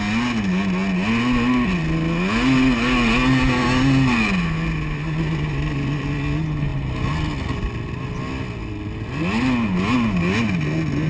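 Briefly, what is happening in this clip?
Sport quad (ATV) engine revving up and down again and again as it is ridden through sand, its pitch rising and falling with each throttle burst.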